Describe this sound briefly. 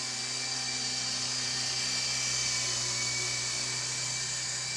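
Nano Lama micro RC helicopter in flight: its small electric motors whine steadily and its rotors buzz.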